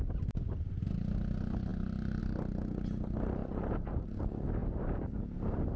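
A motor vehicle's engine running steadily close by, its hum coming in about half a second in, with wind buffeting the microphone.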